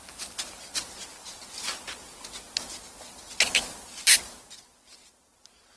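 Light rustling and crunching of dry fallen leaves as a German Shepherd puppy noses and steps through them, then a quick double scuff and a louder, sharper scrape about two-thirds of the way through.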